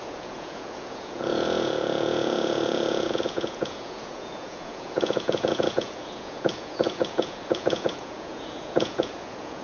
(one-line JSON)
{"title": "Utena, Lithuania, another squeaking tree", "date": "2021-04-13 15:50:00", "description": "my obsession with trees continues. another squeaking pine tree. this time the sound is produced not by two rubbing trees but by a single pine tree with two tops. first part of recording: geophone. second part: small omni", "latitude": "55.52", "longitude": "25.61", "altitude": "122", "timezone": "Europe/Vilnius"}